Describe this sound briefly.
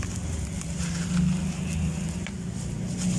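Dry, gritty crumbly blocks being crushed by hand, with powder and grit pouring and sifting down onto a wet heap in a basin. Scattered sharp crackles sound over a steady low rumble.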